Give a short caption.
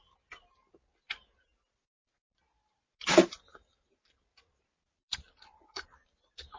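Close-miked chewing of fried shrimp and fish: scattered crisp crunches and mouth clicks.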